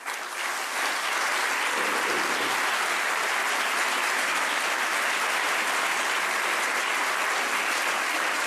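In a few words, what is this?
applause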